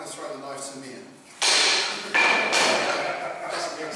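Men's voices echoing in a large hall. About one and a half seconds in, a sudden loud burst of noise with a thud cuts in, breaks off briefly, and carries on almost to the end.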